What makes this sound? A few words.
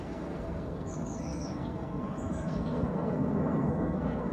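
bird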